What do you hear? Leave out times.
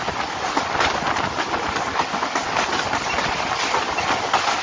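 Wheels of a PT Inka passenger coach running at speed on the rails, a steady rumble full of clicks and clatter from the track, with wind rushing past, heard from the side of the moving coach.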